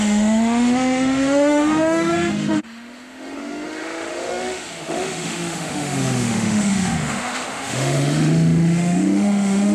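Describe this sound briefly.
Race-prepared BMW E30 3 Series slalom cars running hard through the cones, engines revving with a rising pitch that drops back at each lift or gear change and climbs again.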